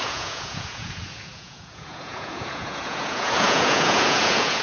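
Small sea waves washing onto the shore: one wash fading over the first two seconds and another swelling about three and a half seconds in.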